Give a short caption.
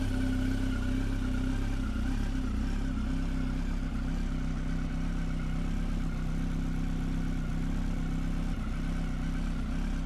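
Honda CB1300 inline-four motorcycle engine running hot, with its bent intake valve repaired.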